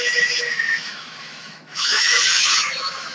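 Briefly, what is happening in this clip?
Dagu RP5 tracked robot chassis driving about, its small electric drive motors and gearboxes whining, the pitch gliding up and down as speed changes under proportional tilt control.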